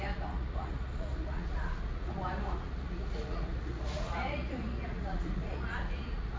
Xindian Line (Taipei Metro), New Taipei City - Xindian Line
from Dapinglin to Xindian District Office, Zoom H4n+ Soundman OKM II